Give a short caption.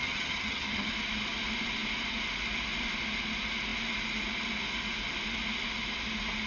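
Steady rush of air past a glider's canopy, heard inside the cockpit in gliding flight, with a faint even hum beneath it.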